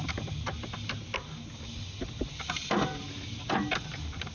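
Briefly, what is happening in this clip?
Channellock pliers gripping and turning a Vespa LX's oil filter to loosen it: a string of irregular sharp metal clicks and knocks.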